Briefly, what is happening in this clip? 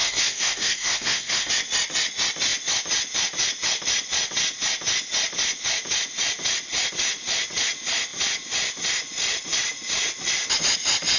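Small steam engine, probably home-built, running on compressed air.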